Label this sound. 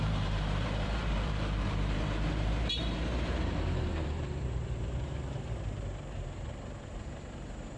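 pickup truck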